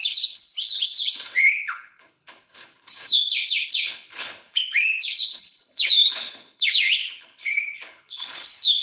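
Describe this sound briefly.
Greater green leafbird (cucak ijo) singing in rapid bursts of high, sweeping and falling chirps and whistles.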